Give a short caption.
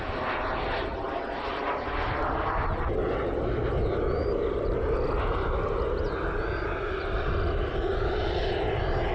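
Gas-turbine engine of a large radio-controlled model Su-30MK jet in flight: a continuous jet whine and rush that swells and fades.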